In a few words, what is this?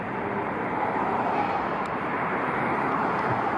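road traffic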